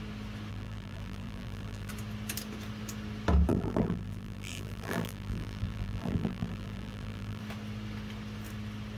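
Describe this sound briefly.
A steady low hum.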